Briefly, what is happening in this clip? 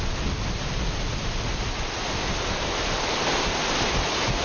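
Irrigation water pouring steadily over a row of notches in a concrete water-dividing weir and rushing into the basin below. Wind buffets the microphone throughout.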